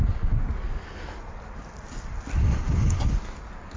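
Footsteps on a flat roof with a low rumble on the microphone, loudest in the first second and again about two and a half seconds in.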